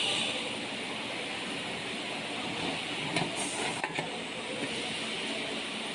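Steady building-site background noise, with several sharp metallic clicks from light-gauge metal ceiling channel strips being handled and bent: a cluster about three and a half seconds in and two more near the end.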